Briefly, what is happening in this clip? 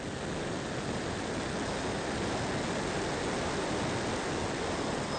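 Rush of airflow and the whine of a Radjet's 3800kv brushless motor spinning a 5x5 propeller, heard on the plane's own onboard keyfob camera.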